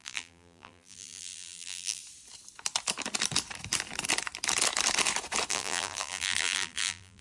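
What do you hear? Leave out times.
Hands working a plastic DIY candy kit: paper-and-plastic powder packets torn and crinkled, a plastic spoon stirring and scraping in a thin plastic tray, with scattered clicks and taps of plastic parts. The noise comes in separate stretches with short quiet gaps.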